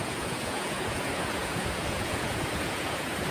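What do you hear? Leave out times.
Steady rushing noise of floodwater flowing, even and unbroken.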